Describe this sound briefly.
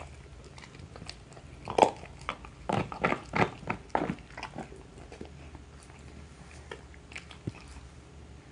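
A dog licking and gnawing a marrow bone: wet licks, smacks and teeth clicking on bone in irregular bunches.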